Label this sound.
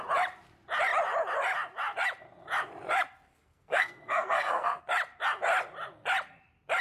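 dog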